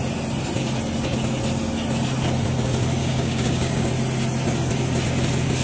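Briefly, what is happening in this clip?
Sandblasting in a blast cabinet: a steady hiss of compressed air and abrasive grit from the blast gun striking small steel rifle parts, over a steady low machine hum.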